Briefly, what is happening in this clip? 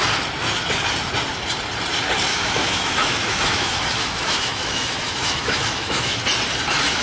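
Intermodal freight train wagons carrying trailers and containers rolling past, wheels clicking rhythmically over rail joints over a steady rumble.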